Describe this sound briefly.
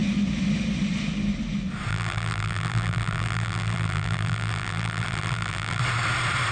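Subaru car driving, with a steady engine drone and wind and road noise on a hood-mounted microphone.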